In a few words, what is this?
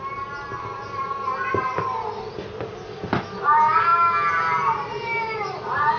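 cat meow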